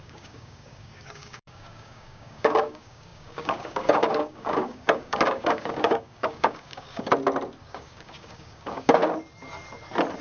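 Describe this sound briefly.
Green bamboo poles knocking and clattering against each other as they are dropped and pushed into a row on the ground: scattered sharp wooden knocks.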